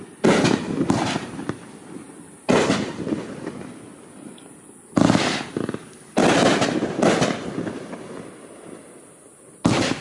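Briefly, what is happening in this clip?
A 500-gram consumer fireworks cake (Raccoon Fireworks 'What a Blast') firing shot after shot of aerial bursts.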